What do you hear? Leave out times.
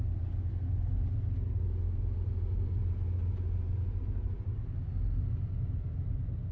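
Excavator's diesel engine running steadily under load, a loud low drone heard from inside the operator's cab as the bucket works loose soil.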